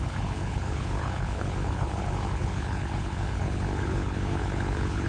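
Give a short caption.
Steady engine drone, constant in level: a Cessna 188 AG crop duster's piston engine idling on the ground, mixed with a small portable gasoline pump engine running.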